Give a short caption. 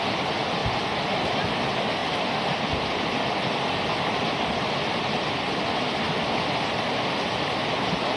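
Whitewater rapids rushing in a steady, unbroken roar of water.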